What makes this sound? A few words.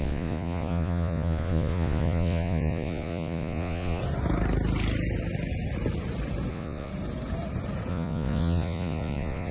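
go-kart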